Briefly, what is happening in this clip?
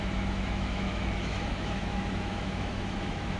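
Tokyo Metro 02 series subway car running, heard from inside: a steady rumble of wheels on rail with a motor tone that climbs slowly in pitch as the train gathers speed.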